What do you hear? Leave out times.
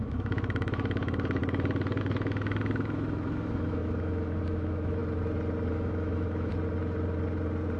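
Royal Enfield Classic 350's single-cylinder engine running steadily as the motorcycle is ridden, heard from the rider's seat.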